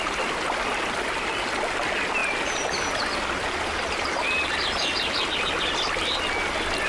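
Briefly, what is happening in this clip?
A steady rush like running water.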